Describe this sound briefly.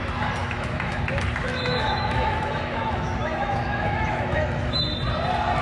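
Basketball bouncing on a hardwood gym court amid the talk and shouts of spectators and players, echoing in a large hall, over a steady low hum.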